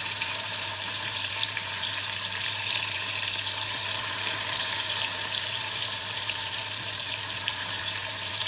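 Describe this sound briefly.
Tofu cubes shallow-frying in hot oil in a small pan: a steady sizzle with fine crackling as the pieces are turned with chopsticks.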